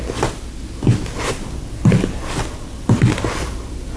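Slow footsteps on a wooden stage floor, about one step a second, over a low room hum.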